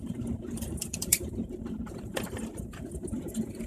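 Airliner cabin noise as the plane rolls slowly along the ground after landing: a steady low rumble with a faint steady hum. Short clicks or rattles come through about a second in and again midway.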